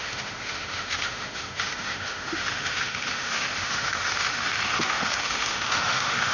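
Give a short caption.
Plarail C12 steam locomotive toy's battery motor and gearbox whirring as it runs, with the plastic wheels of its five container wagons clicking and rattling on the plastic track.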